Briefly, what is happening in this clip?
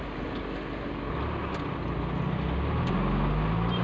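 Diesel vehicle's engine and road noise heard from inside the cab while driving.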